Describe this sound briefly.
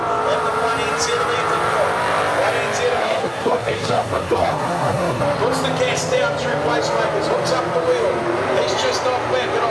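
Speedway saloon car engines revving hard on a dirt oval, pitch rising and falling as the cars race through the straights and corners, with scattered short clicks.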